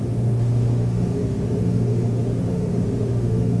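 Twin Volvo Penta D6 380 six-cylinder diesel sterndrives running under load at planing speed while the boat turns, a steady low drone heard from the helm.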